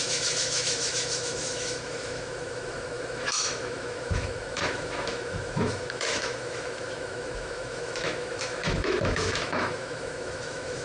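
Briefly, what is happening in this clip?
Handling noises on a wooden worktop.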